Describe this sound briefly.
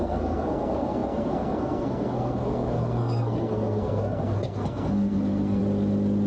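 Steady roadside traffic rumble.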